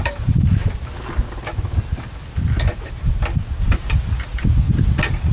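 Hand tools working on a small lawnmower engine: irregular sharp metal clicks and taps, a few a second, over a low rumble that comes and goes.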